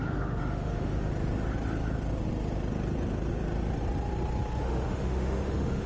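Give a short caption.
Go-kart engine heard from the driver's seat, running continuously under throttle as the kart laps the track, its note shifting as the driver accelerates and lifts for corners.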